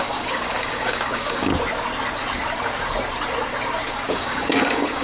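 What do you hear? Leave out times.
Light handling noises: scattered soft clicks and taps as a small zippered tool case is closed and put aside on a bench.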